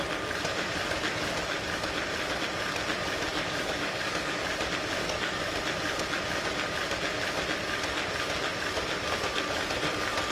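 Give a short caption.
Ice-skating treadmill running under a skater: a steady fast rattle from the moving surface with a thin, steady high whine.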